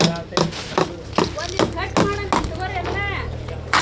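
A long rod jabbed down hard again and again at the ground by a pipe, making sharp knocks about two and a half a second. They stop about two and a half seconds in, and one more knock comes near the end.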